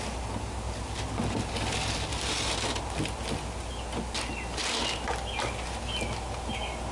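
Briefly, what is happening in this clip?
Handling noise from a strip of fabric being wrapped around a bamboo torch pole over a bin with a plastic liner: soft rustling and small clicks.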